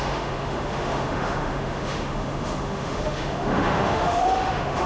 Lisbon, Travessa do Forno do Torel - street ambience
noon break is over, nearby contruction work starts, echoes of tools and voices, street and station ambience